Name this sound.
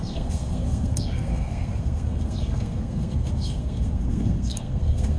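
socket wrench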